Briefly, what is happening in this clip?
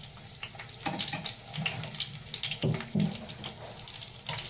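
Food frying in a pan on a gas burner: a steady sizzle with clicks and scrapes of metal tongs against the pan as the food is turned.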